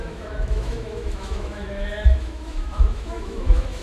atmosphere inside the wooden castle. peoples bare feet on the wooden ground and the sound of plastic bags where they carry their shoes while talking
international city scapes - social ambiences
26 July 2010, ~09:00